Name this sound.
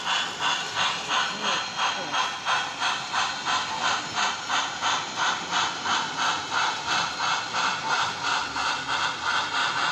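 model steam locomotive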